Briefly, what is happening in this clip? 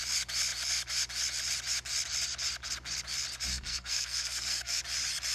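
Parrot nestlings begging.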